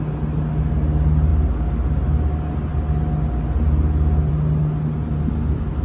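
Steady low mechanical drone of a running vehicle, with a constant hum and no sudden events.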